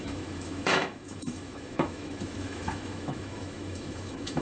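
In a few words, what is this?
pot and spoon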